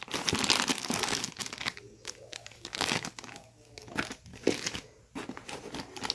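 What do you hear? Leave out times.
Crumpled packing paper and plastic bags crinkling and rustling by hand as wrapped items are pulled out of a cardboard box. The sound comes in irregular bursts with short pauses between them.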